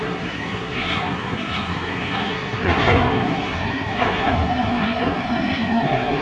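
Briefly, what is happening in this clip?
Type 81-722.1 metro car running and slowing into a station: steady rolling rumble with scattered wheel knocks over rail joints.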